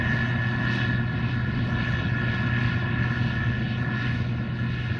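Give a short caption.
Case IH 2166 Axial-Flow combine running while harvesting corn: a steady diesel engine drone with a high whine above it, slowly fading as the machine moves away.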